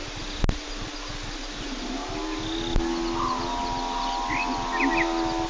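One long, drawn-out bellow of about three seconds, starting a little over two seconds in, over a background of night insects and chirping birds. The uploader takes the sounds of this night for lions killing a Cape buffalo, which fits a buffalo bellowing in distress. A brief dropout comes near the start and a sharp click about three seconds in.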